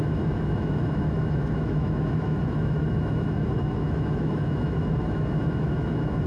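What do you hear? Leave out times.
Steady cabin noise of an Airbus A220-100 climbing after takeoff, heard from a window seat: its Pratt & Whitney PW1500G geared turbofans and the airflow make a deep, even rumble, with a few faint steady whining tones above it.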